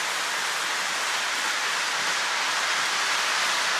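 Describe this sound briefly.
Steady rushing rumble of O-gauge model trains running on the layout's track, wheels rolling on the rails with no separate clicks standing out.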